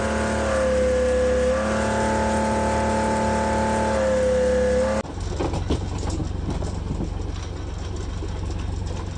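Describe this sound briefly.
Small fishing boat's engine running.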